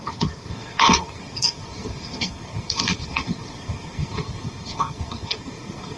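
Light, irregular clicks and taps of a hand working inside an open desktop computer case, handling the blower fan and fitting a 2032 coin cell into its socket.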